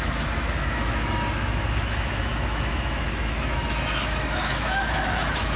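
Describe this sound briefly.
Heavy diesel engines of cranes and trucks running steadily with a low rumble.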